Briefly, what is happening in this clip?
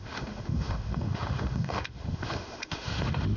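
A hiker's footsteps on a trail, one step after another.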